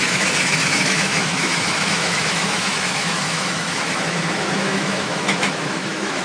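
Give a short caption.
Model freight train running round the layout.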